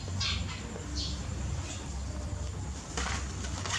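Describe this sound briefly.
A string of short, irregular rustles and scuffs from a baby monkey climbing a metal frame and brushing against plastic bags.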